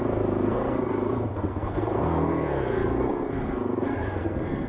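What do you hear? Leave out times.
Trail motorcycle engine revving up and down under heavy load as the bike climbs a steep, soft-sand bank out of a dry creek bed. The pitch keeps rising and falling with the throttle.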